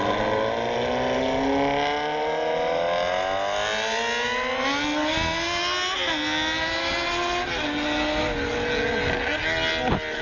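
Sport motorcycle engine accelerating hard, its pitch climbing steadily for about six seconds. The pitch drops at a gear change, then the engine holds high revs with a couple of brief dips near the end.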